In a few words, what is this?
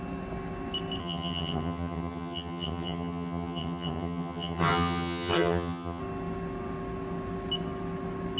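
hum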